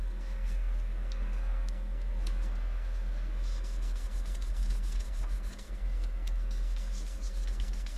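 A cloth scrubbing back and forth on the copper base plate of a graphics card heatsink, polishing away old thermal paste residue. The quick rubbing strokes get busier from about halfway through, over a steady low hum.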